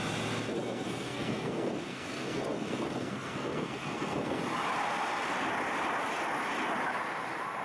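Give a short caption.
Diesel Minuetto multiple unit pulling away under power, its engines running loud and steady.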